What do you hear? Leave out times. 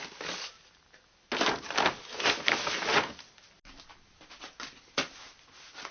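Dry ground livestock feed poured from a metal can into a plastic bucket in several hissing pours.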